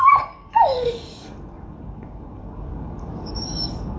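Staffordshire bull terrier whining: a few short high whines in the first second, the last one sliding down in pitch.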